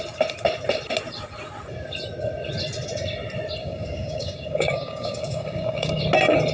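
Wood fire crackling under a covered aluminium cooking pot, with sharp pops in the first second or so. Near the end there is a short metallic clatter as the pot lid comes off.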